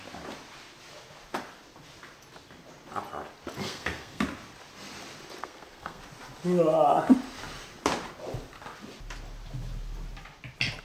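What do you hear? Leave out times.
Clothing and gear being packed by hand into a plastic storage box: scattered knocks, clicks and rustles, with short bits of talk between them.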